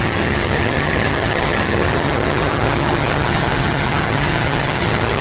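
Loud, steady rushing of a hillside waterfall stream beside the road. About three seconds in, the low drone of a vehicle engine joins it and lasts to near the end.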